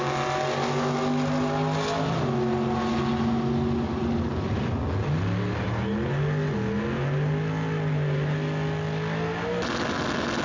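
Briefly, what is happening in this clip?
Two drag-racing cars, one a 1957 Chevrolet, launching and running down the strip, their engines climbing in pitch and dropping back at each gear change.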